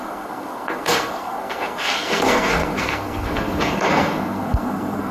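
A wall light switch clicks sharply once at the start, followed by three fainter knocks and clicks about a second and a half apart and a short low thump near the end.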